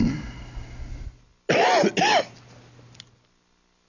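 A person coughing and clearing their throat: a rough rasp for about a second, then two short, loud coughs about two seconds in.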